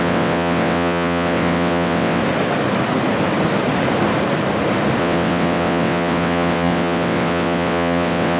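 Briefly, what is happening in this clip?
Rocky Falls, white water cascading down ledges of red rock: a steady, unbroken rush of falling water.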